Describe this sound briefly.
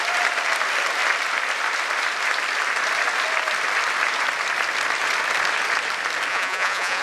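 Concert audience applauding steadily and at length, with a few voices calling out from the crowd.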